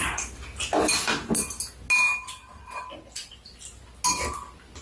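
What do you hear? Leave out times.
Spoons and chopsticks clinking against ceramic bowls while eating.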